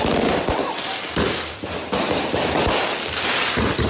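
Fireworks going off at close range: a rapid series of loud bangs and crackling bursts, several a second apart.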